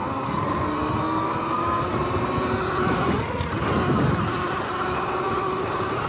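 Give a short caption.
Sur-Ron X electric dirt bike under way.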